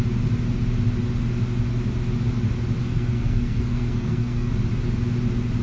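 A steady low hum, even and unbroken, with a faint noisy haze above it and no distinct events.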